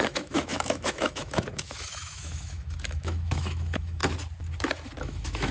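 Plastic stand-up pouches of freeze-dried pet treats crinkling and crackling as they are handled, in many quick, sharp crackles, with a brief smoother rustle a little after one and a half seconds in.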